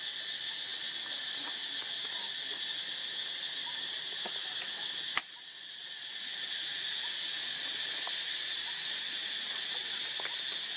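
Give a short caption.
Steady high-pitched insect chorus.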